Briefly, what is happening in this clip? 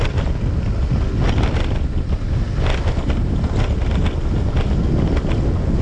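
Mountain bike ridden fast over a rough dirt singletrack: wind buffeting the handlebar-mounted microphone as a steady rumble, with frequent knocks and rattles from the bike hitting bumps and roots.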